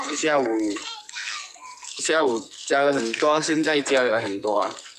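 People talking in short phrases throughout, speech that the recogniser did not write down as words.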